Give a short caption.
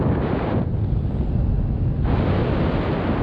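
Loud, steady rush of wind buffeting a skydiver's camera microphone high above the ground.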